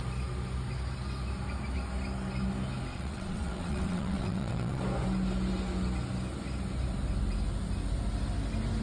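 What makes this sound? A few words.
rumble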